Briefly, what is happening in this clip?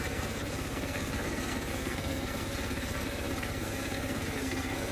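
Small gasoline engine running steadily, the kind that drives a site concrete mixer.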